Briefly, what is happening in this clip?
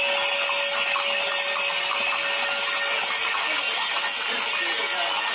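Hooves of a column of ridden horses clopping on a paved street, many steps overlapping.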